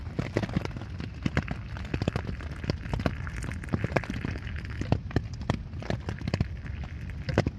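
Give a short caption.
Rain pattering on a tent in irregular taps.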